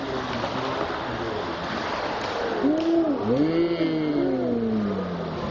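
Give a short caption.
Ice rink sound played back in slow motion: voices from the rink and stands are dragged into slow, deep, gliding pitches over a steady wash of noise.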